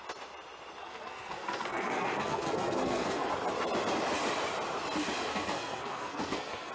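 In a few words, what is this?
diesel railcar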